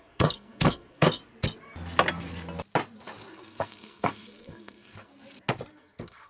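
A wooden pestle pounding lemongrass and chili in a mortar, sharp knocks about two and a half a second. Then a faint hiss of a flame singeing a duck over a grill, with a few scattered knocks, and near the end cleaver chops on a wooden board.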